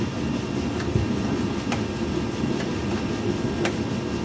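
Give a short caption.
Steady low mechanical hum, with a few faint metallic clicks from wrenches turning the bolt that draws up a rivnut.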